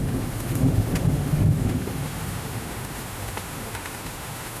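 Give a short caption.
Steady heavy rain falling on a window pane.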